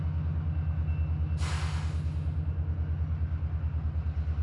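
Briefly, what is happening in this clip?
Diesel locomotive engine running steadily close by, a deep even drone, with several short blasts of air hiss.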